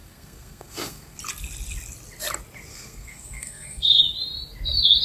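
Near quiet, with a few faint scattered clicks and, about three and a half and four and a half seconds in, two short high warbling chirps from a small bird.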